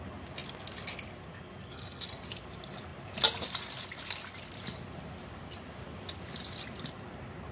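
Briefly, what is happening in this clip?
Hard-boiled eggs being peeled by hand in a bowl of water: shell crackling and water dripping and splashing, with scattered clicks.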